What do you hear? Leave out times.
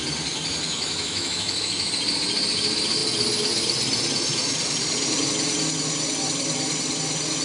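Toilet paper and kitchen towel rewinding machine running.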